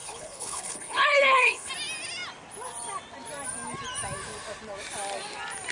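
People shouting during a football match: one loud, drawn-out call about half a second in, then shorter, quieter voices. Short high chirps repeat in the background throughout.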